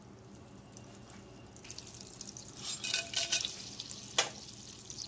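Butter and oil sizzling gently in a stainless steel pot. About three seconds in, whole spices (bay leaves, cinnamon sticks, cardamom pods, cloves, black peppercorns) go into the hot fat with a burst of louder crackling, followed by a single sharp knock.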